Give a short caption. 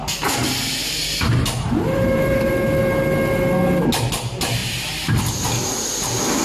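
Four-head computerized leather pattern sewing machine running steadily as it stitches car-interior panels, with a constant hum and a high whine.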